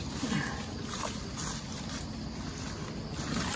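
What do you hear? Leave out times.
Sticks and leafy branches rustling, scraping and knocking as they are pushed and woven into a large stick nest by hand, with scattered sharp clicks and cracks.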